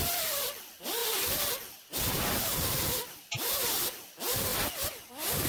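Right-angle air grinder with a small sanding disc grinding down plug welds on a steel quarter panel in about six short passes. Its whine dips in pitch each time the disc bears on the metal.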